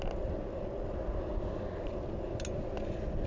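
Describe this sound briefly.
Bicycle tyres rolling steadily on an asphalt road, with wind buffeting the microphone.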